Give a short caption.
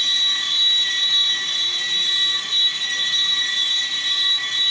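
Lathe-type cylinder boring machine running, its boring bar turning inside an engine cylinder to cut the bore, with a steady high whine over the machine noise.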